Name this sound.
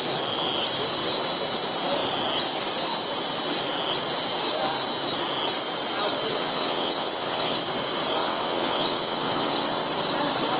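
insects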